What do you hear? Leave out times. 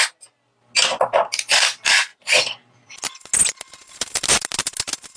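Clicks and knocks of steel parts and tools being handled as a hacksaw blade is bolted onto a homemade power-hacksaw arm.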